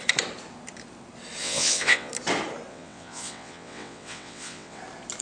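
Small sharp clicks and a brief scraping rub from a screwdriver and plastic handlebar parts being worked while a throttle cable ferrule is seated into its channel at a motorcycle's throttle grip. A quick run of clicks comes right at the start, a longer scrape with a snap about one and a half seconds in, and a couple more clicks near the end.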